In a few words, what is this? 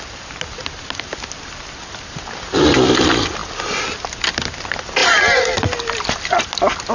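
fish splash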